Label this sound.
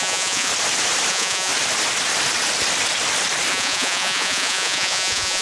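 water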